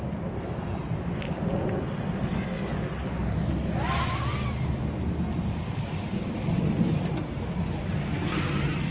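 KingKong 110GT brushless micro racing quadcopter buzzing at a distance, its motor pitch rising once about halfway through, over steady wind and background rumble.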